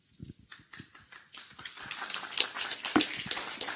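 Audience applause: a few scattered claps at first, building to steady clapping from about one and a half seconds in.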